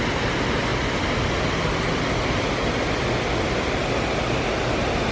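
Water cascading down the walls of a 9/11 Memorial reflecting pool: a steady, even rush of falling water that drops away suddenly near the end.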